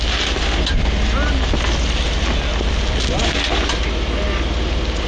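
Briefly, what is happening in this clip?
Four-door Jeep Wrangler JK engine revving in bursts, its pitch rising and falling, as the Jeep crawls under load up a steep rock ledge.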